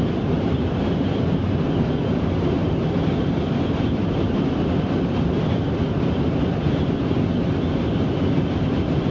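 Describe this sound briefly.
Car travelling at highway speed: steady road and wind noise with no change throughout.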